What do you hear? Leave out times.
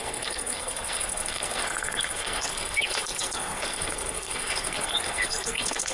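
Forest ambience: a steady high-pitched chirring of insects.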